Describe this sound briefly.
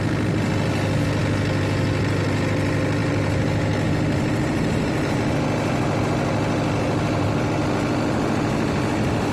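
Tractor engine idling steadily.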